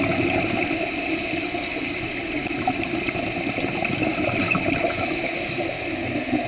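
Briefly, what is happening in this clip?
Scuba breathing heard underwater.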